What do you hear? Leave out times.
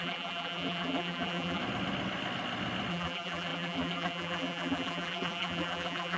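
6.0L V8 turbo-diesel engine of a 2005 Ford F550 idling steadily, with a steady high whine above the engine noise.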